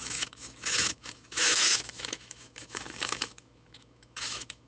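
The blade of a vintage Schrade Old Timer 154OT fixed-blade hunting knife slicing through a paper receipt in about five short ripping strokes, the loudest about two seconds in. The paper rips rather than being cleanly sliced: the edge is not sharp enough and needs more work.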